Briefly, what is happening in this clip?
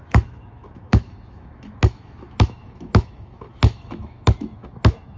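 A basketball being dribbled on a concrete sidewalk.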